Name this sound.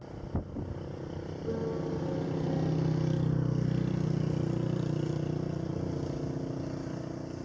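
vehicle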